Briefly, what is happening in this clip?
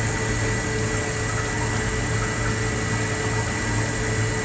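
Steady low electrical hum with a faint high whine and hiss, from the running electric column still and its water-cooled condenser.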